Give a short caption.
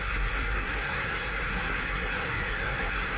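Peugeot Vivacity 50cc scooter engine running steadily on the move, with wind and road noise; the scooter is derestricted with a changed variator and rollers.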